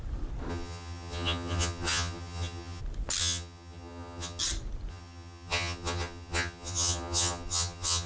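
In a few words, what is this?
ratchet wrench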